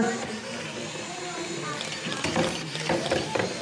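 Mini sumo robots' small geared drive motors running as they move on the ring. From about two seconds in there is a run of sharp clicks and knocks as the two robots meet and shove against each other.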